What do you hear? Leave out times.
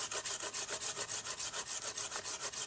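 Hand saw cutting through a wooden pole in quick back-and-forth strokes.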